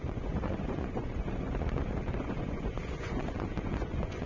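Wind buffeting the microphone: a steady, loud low rumble with no clear engine note.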